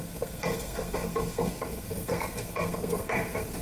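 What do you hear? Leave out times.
A kitchen range hood's sirocco fan handled by hand as its centre knob is gripped and turned: a run of light, irregular clicks and taps, over a faint steady hum.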